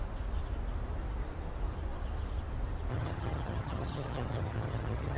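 Steady low rumble of diesel freight train locomotives, with short high chirps coming and going above it.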